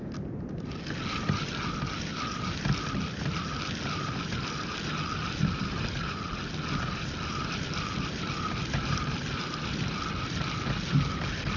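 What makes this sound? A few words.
fishing reel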